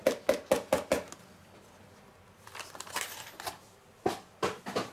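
Paper bag of powdered sugar shaken and tapped over a stainless-steel mixing bowl to empty it: a quick run of taps, about five a second, that stops after a second or so. Then some paper rustling and a few single knocks near the end.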